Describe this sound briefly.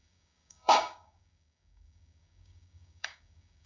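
Scissors cutting the rubber of a foam-filled balloon.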